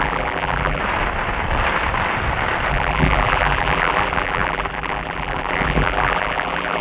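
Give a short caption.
Heavy rain falling steadily.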